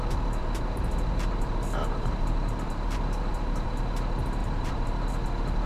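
Box truck engine idling, a steady low rumble heard inside the cab, with a faint steady high whine and a few scattered light clicks.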